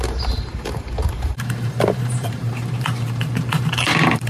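Scattered clicks and knocks of the singing fish's hard plastic back cover being handled and pressed into place, with a small cluster of knocks near the end.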